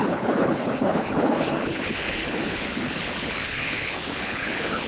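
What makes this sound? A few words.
steam locomotive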